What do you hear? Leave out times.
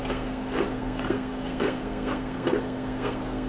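A person chewing a mouthful of salad close to the microphone.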